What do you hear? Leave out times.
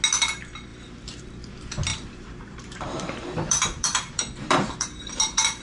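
Tableware clinking.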